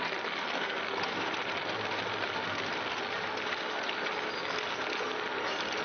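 Industrial car shredder's hooked cutter discs crushing and tearing through a car body: a steady, dense crunching of sheet metal made up of many small snaps and crackles.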